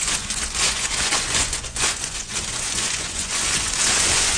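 Clear plastic bag crinkling as hands open it and pull out a folded T-shirt, a little louder about four seconds in.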